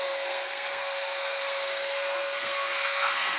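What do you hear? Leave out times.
Vacuum cleaner running steadily on the car's carpets, its motor holding one even whine, with a few faint knocks and rustles.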